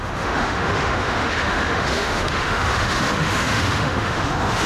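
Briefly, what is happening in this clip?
Ice hockey play on an indoor rink: skates scraping and carving on the ice throughout.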